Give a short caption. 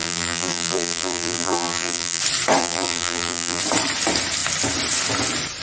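Chopped onion sizzling in hot oil in a stainless steel kadhai as a metal spoon stirs it, with repeated clinks and scrapes of spoon on pan.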